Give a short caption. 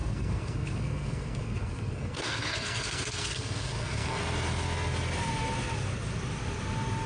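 Low steady engine hum of street traffic.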